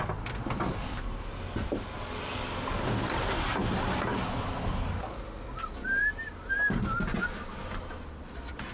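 Wooden bed slats knocking and clattering as they are set down on a timber bed frame, a few separate knocks. A passing vehicle hisses in the middle, and a bird chirps a few short notes about six seconds in.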